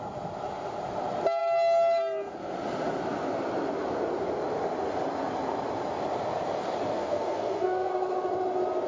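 SM42/SU42-family diesel locomotive sounding one short horn blast about one and a half seconds in, then the engine and the wheels of its double-deck coaches running past with a steady loud rush and clatter. Near the end a steady high whine joins the passing train.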